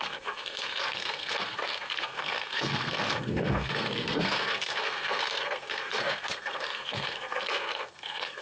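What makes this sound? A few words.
rain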